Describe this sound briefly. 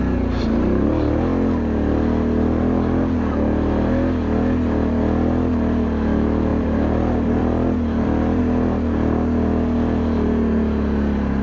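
1000 cc V-twin ATV engine running under load while being ridden.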